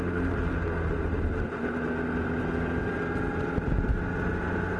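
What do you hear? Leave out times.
Formula Renault 2.0 racing car's two-litre four-cylinder engine heard onboard at speed.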